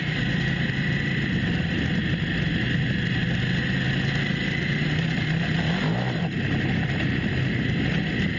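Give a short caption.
KTM 950 Adventure S's V-twin engine running under way, close to the microphone, pulling steadily for most of the time.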